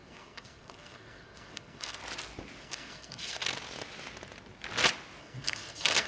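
Pages of a paper Bible being leafed through: several short, crisp rustles in the second half, the loudest near the end.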